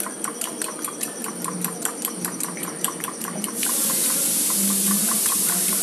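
Raw eggs being beaten with a fork in a ceramic bowl: the fork clicks against the bowl about four to five times a second. About three and a half seconds in, a steady hiss starts and becomes louder than the clicking.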